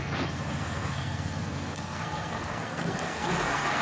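Steady low background hum with a faint even hiss of ambient noise, and a brief low bump about three and a half seconds in.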